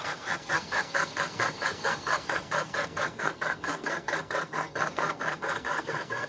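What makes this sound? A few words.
factory machine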